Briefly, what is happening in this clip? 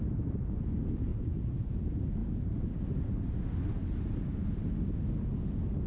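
Rough ocean surf breaking and washing up a sandy beach, with strong wind rumbling on the microphone.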